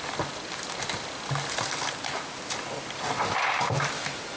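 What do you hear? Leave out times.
Black bear working at a bait barrel, shifting the logs piled on it: scattered knocks and scrapes of wood.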